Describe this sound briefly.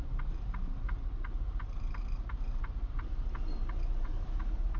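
Diesel truck engine running at low speed, heard inside the cab: a steady low rumble with a fine, even clatter over it as the truck creeps along.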